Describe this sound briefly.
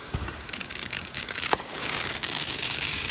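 Ground-based consumer firework (called Delirium) going off.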